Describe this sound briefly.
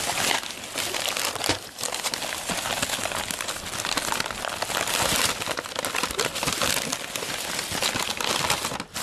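Plastic food packets crinkling and rustling as they are handled and shifted about. The sound is a continuous run of crackly rustles with scattered sharper crinkles.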